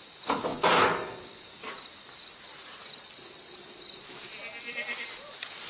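A goat bleats once, a short loud call a little under a second in.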